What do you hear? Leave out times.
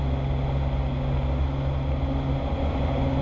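Cessna 206's six-cylinder piston engine and propeller running at takeoff power, heard from inside the cabin.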